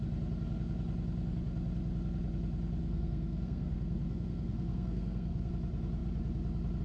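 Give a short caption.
Harley-Davidson V-twin engine running steadily at low revs, heard close up from the handlebar mirror.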